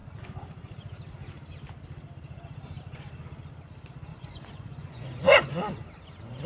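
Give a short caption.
A dog barking sharply at a small animal it has cornered on the ground, about a dozen barks mostly in quick pairs.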